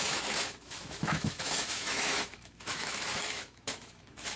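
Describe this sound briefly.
Tissue paper rustling and crinkling as it is handled and folded back into a shoe box, in uneven bursts with short pauses.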